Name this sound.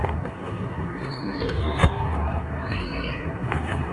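bird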